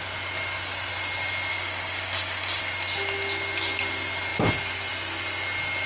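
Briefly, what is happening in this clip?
Small bottles being handled and set down on a tabletop.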